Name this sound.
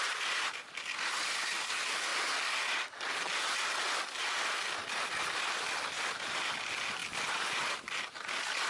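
skis on snow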